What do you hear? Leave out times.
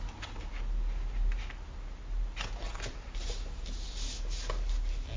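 Hands working paper and washi tape on a planner insert: paper rustling, light taps and clicks.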